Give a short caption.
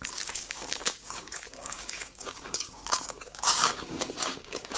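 Close-miked crunching and chewing of crispy fried chicken: bite after bite of the crisp coating, the crunches coming thick and fast.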